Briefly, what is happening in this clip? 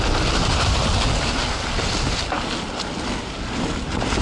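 Wind rushing over a GoPro microphone while a mountain bike rolls fast down a leaf-strewn dirt trail, with tyre noise and a few sharp knocks from the bike.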